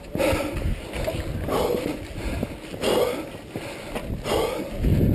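Climbers breathing heavily in breathy puffs about every second and a bit as they haul themselves up the steep cables, over a low rumble of wind on the microphone.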